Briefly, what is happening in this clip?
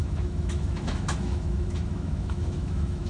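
City street ambience: a steady low rumble of traffic, with a faint constant hum and a few light ticks.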